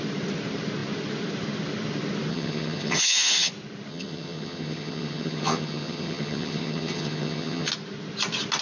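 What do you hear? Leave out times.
Drawn arc stud welder firing one weld.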